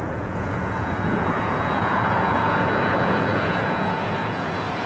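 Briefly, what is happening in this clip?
Jet airliners flying low overhead and landing, their engines a loud, steady jet rush, with the sound changing abruptly at several cuts between clips.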